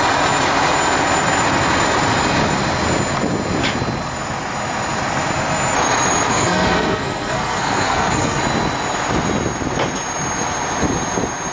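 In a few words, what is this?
truck engine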